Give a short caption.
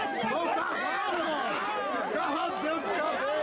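A crowd of men shouting and talking over one another without pause, with no one voice standing out.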